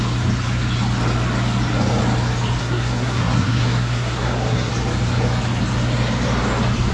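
Aquarium pump and water circulation running steadily: a continuous rush of water over a constant low hum.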